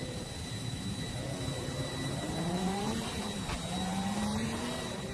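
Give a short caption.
Engine-like rumble whose pitch glides up and down, like a vehicle revving, with a thin steady high whine over it.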